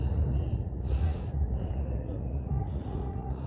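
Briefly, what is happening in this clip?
Wind buffeting the microphone.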